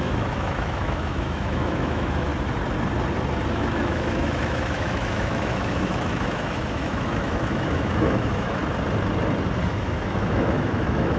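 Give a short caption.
Jet engines of an Airbus A320-216 airliner (CFM56-5B turbofans) passing overhead.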